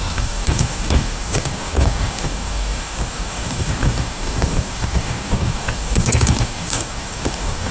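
Typing on a computer keyboard: scattered single keystrokes with a quick run of several keys about six seconds in.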